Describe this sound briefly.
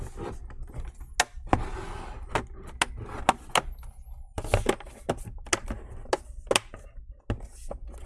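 Plastic snap clips of a laptop's bottom cover clicking into place as the cover is pressed down along its edges, with knocks from the laptop being handled.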